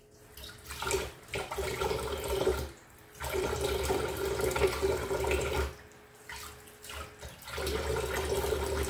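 Kitchen tap running into a pot in the sink while dishes are washed. The splashing comes and goes, with a quiet lull about five and a half to seven and a half seconds in.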